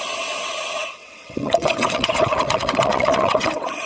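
Scuba diver breathing through a full-face-mask regulator underwater: a hissing inhale, a short pause, then a crackling rush of exhaled bubbles for about two seconds, then another hissing inhale near the end.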